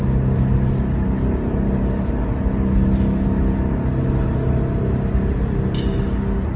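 Grand piano playing slow, sustained low chords that change every second or so, as the accompaniment in a trombone rest, over a steady low rumble. A short click comes about five and a half seconds in and another near the end.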